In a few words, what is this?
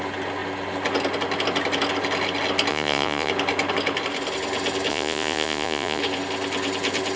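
drill press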